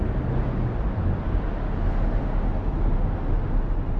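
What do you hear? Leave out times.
Road traffic on a town street: cars driving past close by, a steady mix of engine hum and road noise.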